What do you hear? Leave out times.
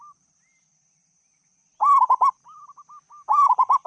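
Zebra dove (perkutut) cooing.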